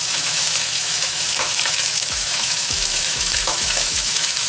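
Salmon fillet searing in a hot pan: a steady sizzle, with a couple of light clicks about one and a half seconds in and near the end.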